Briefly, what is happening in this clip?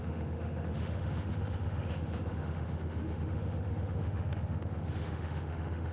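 Steady low rumble of a passenger train heard from inside the carriage, with a faint steady hum and a few light clicks.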